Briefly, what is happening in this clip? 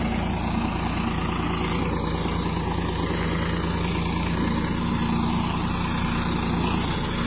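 Sonalika tractor's diesel engine running as it pulls a trailer fully loaded with paddy straw.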